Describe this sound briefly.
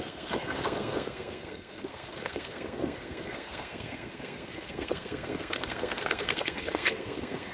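Gusty wind buffeting the microphone over choppy water washing against the shore, with a motorboat running out on the water.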